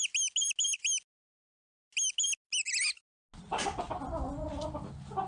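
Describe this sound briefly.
Mouse squeaks: short groups of high, arched squeaks, three to five at a time, with dead silence between them.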